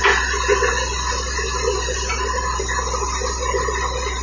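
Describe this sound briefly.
Truck-mounted borewell drilling rig running with a steady low drone from its engine and air compressor, while water and mud are blown out of the bore.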